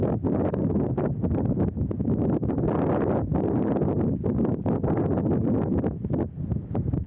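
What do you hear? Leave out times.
Heavy wind buffeting the microphone throughout. Dogs are heard over it at times, barking and yipping.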